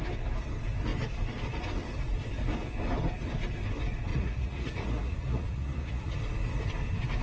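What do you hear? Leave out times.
Pivot Switchblade full-suspension mountain bike descending a dirt trail at speed: a constant rattling and rumbling of the bike and tyres over the ground, mixed with rushing wind on the microphone.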